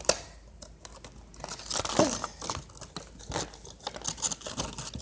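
Cardboard toy box and clear plastic packaging being handled and pulled open: irregular plastic crinkling with scattered clicks, the loudest cluster about two seconds in.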